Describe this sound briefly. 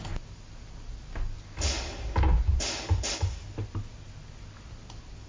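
Playback of processed field recordings of old cement mixers.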